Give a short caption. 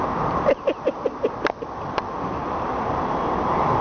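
Outdoor street noise with a steady rumble of traffic.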